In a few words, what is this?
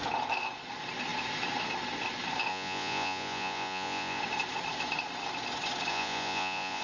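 lathe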